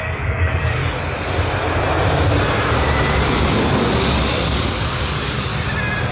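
Rushing noise of a passing motor, swelling to its loudest about halfway through and then fading, over a low rumble.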